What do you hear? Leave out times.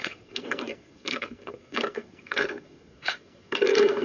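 Lip balm packaging being unwrapped by hand: irregular crinkling, tearing and sharp clicks, in bursts with short pauses.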